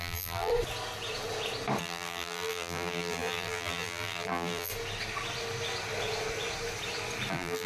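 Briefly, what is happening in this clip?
Metal spatula scraping and clicking against a metal kadai as a thick masala with vegetables is stirred and fried.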